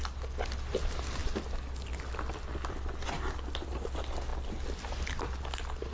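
Close-miked eating sounds: a spoon digging into a soft glazed mousse cake and the small wet smacks and clicks of the mouth eating it, scattered irregularly over a low steady hum.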